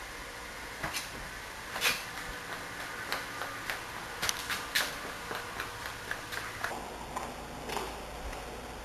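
Irregular light clicks and taps, about a dozen, over a steady faint hiss. They begin a little over half a second in, the loudest comes early, and they thin out near the end.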